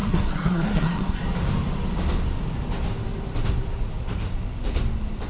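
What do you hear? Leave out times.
KiHa 125 diesel railcar with its Niigata DMF13HZ engine running under way, heard from inside the car: a steady low engine drone with wheel and rail noise.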